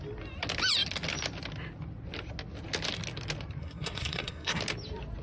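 Otter handling a stone while lying on pebbles: stones clicking and clacking in quick, irregular taps. A short high squeak comes about half a second in, and a sharper knock comes near the end.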